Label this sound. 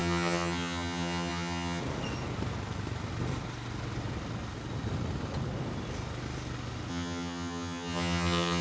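motorcycle engine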